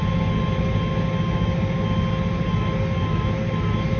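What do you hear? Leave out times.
Farm tractor engine running steadily, heard from inside the cab, with a steady high whine over the low drone.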